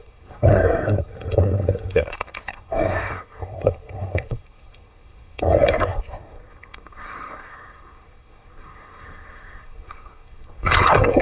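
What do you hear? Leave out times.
Water gurgling and sloshing around a diver's underwater camera, with scattered knocks.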